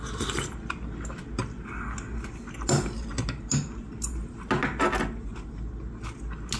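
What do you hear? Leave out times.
A person chewing and eating, with a few sharp clinks of a metal spoon and chopsticks against the dishes.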